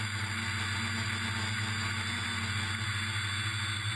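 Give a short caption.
Quadcopter's electric motors and propellers, heard from the camera on the aircraft.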